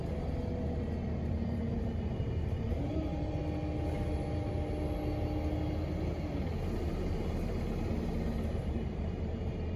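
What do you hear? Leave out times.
Cabin sound of a 2017 Alexander Dennis Enviro 200 MMC single-deck bus on the move: a steady low engine rumble with a droning whine that rises and falls in pitch several times as the bus speeds up, changes gear and slows.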